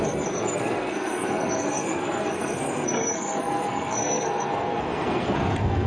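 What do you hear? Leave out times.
City transit buses running in downtown street traffic.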